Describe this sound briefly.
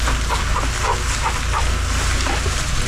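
Bicycle ride on a dirt farm trail with dogs running alongside.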